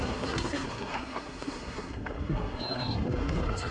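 Wind rushing over the camera microphone as a mountain bike rolls over a rocky dirt trail, with frequent knocks and rattles from the bike and tyres over rough ground.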